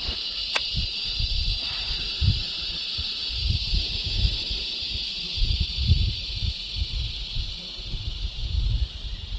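A steady high-pitched hiss that fades gradually over the last few seconds, with irregular low rumbles underneath.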